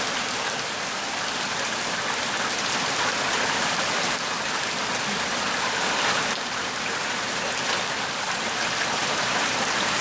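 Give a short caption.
Hail and rain falling steadily on the ground and vegetation, a dense patter of countless small impacts.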